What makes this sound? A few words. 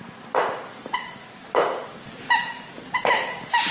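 squeaky toy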